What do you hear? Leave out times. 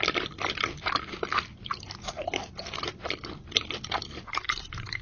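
Close-miked chewing of raw seafood sashimi: wet mouth sounds with many quick, irregular clicks and smacks, a few of them louder.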